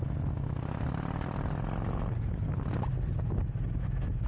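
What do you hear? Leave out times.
Harley-Davidson Road Glide's V-twin engine running on the move, a steady low rumble with wind and road noise rushing over it.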